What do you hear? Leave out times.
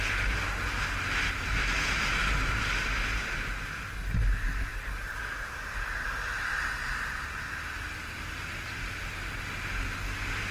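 Wind buffeting a helmet-mounted camera's microphone on a Honda motorcycle at road speed, with the engine and tyres running underneath.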